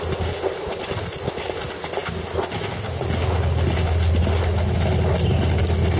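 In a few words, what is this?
horse hooves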